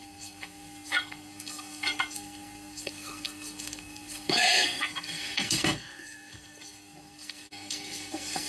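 Metal parts of a Colchester lathe compound slide clinking and knocking as they are handled and worked with hand tools: a few light taps, a louder clatter about four seconds in, then a couple of sharp knocks. A steady hum runs underneath.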